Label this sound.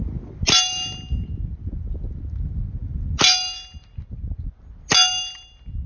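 steel target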